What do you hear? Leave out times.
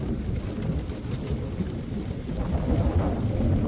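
Heavy rain pouring down.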